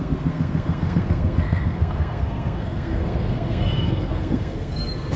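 Steady low rumble of vehicle and street noise picked up by a helmet-mounted camera's microphone, with a few faint higher tones and clicks over it.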